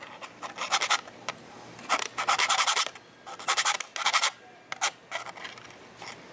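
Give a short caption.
A DeWalt cordless drill bores through thin brass.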